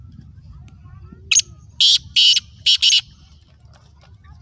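Black francolin calling: one harsh, grating call of five notes, a short first note followed by two pairs, lasting about a second and a half.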